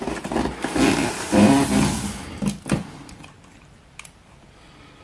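Handling noise as a cardboard box is turned around on a wooden floor: scraping and rustling for about three seconds, loudest near the middle, then a few faint clicks.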